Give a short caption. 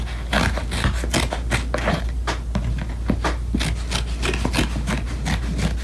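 Scissors cutting into a brown cardboard mailing package.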